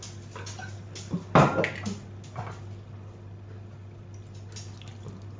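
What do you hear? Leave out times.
White wine poured from a bottle into a glass of broth.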